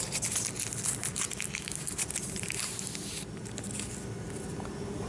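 Thin plastic sleeve crinkling as a small power bank is slid out of it: quick crackles for about three and a half seconds, then stopping.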